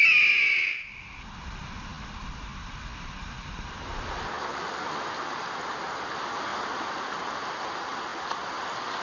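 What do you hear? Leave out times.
Steady low road rumble of a car, heard from inside it while driving.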